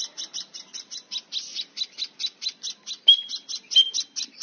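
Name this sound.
munia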